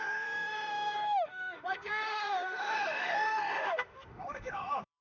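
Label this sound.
yelling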